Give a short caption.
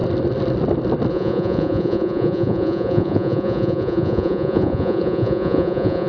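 Steady rush of wind buffeting the microphone of a camera mounted on a road bike at racing speed, with tyre hum on the asphalt underneath.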